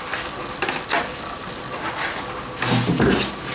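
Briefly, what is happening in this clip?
Handling noise from a folded paper flower on a plastic drinking straw: soft paper rustles and light clicks against a plastic clipboard.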